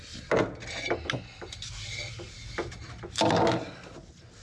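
Irregular knocks and scraping of things being handled and set down, the loudest a longer clatter about three and a half seconds in, over a low steady hum.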